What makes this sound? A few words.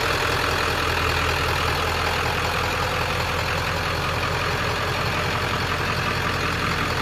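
diesel engine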